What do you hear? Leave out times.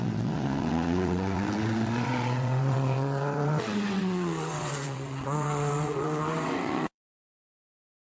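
Citroën C2 rally car driven hard, its engine revving up and dropping back again and again through gear changes and corners.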